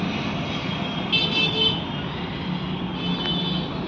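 Street traffic noise with a steady low engine hum. A vehicle horn toots briefly about a second in, and again, fainter, a couple of seconds later.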